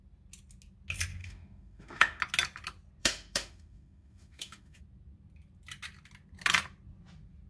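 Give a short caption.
Raw eggs cracked one after another, their shells tapping and cracking, and dropped into a plastic mixing bowl. There is a scattered run of sharp cracks and clicks, several at a time.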